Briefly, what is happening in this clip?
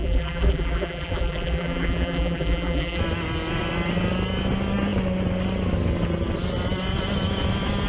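Racing go-kart engine running hard at high revs, heard from on board the kart.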